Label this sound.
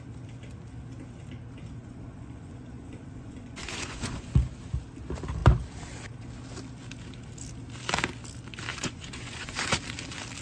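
bubble wrap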